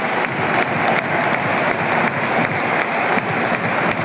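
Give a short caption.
Large football stadium crowd clapping and cheering, a dense, unbroken wash of many hands clapping.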